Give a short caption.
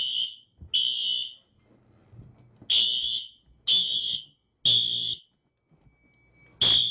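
Fire alarm sounding the temporal-three evacuation pattern.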